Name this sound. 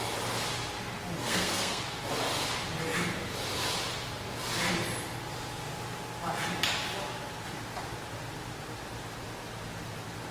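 breathing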